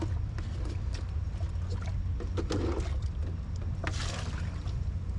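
Water being bailed out of a boat's hull by hand with a cut-off plastic bottle, with two short splashes about two and a half and four seconds in, over a steady low rumble.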